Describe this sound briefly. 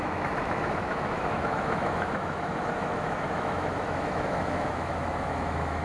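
Bulldozer's diesel engine running steadily.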